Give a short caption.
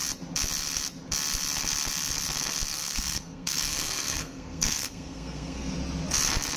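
Electric arc welding on an aluminium 6061 bicycle frame: a hissing, crackling buzz over a steady hum.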